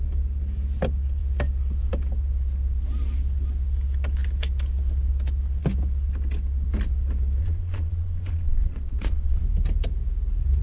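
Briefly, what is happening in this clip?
2009 Jeep Wrangler JK's engine rumbling low and steady, heard from inside the cabin, with scattered sharp clicks and knocks.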